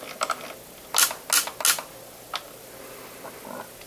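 YAG laser firing single pulses at vitreous floater fragments, each shot a sharp click. Three loud clicks come in quick succession a little over a second in, with a few fainter clicks before and after.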